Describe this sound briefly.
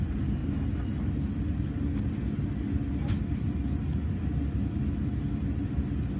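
Steady low rumble and hum inside a passenger train coach standing at a station.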